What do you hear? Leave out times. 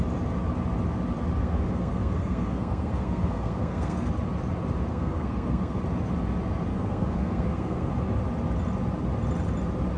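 JR West 221 series electric train running at a steady speed: a continuous rumble of wheels on rail with a faint steady whine over it.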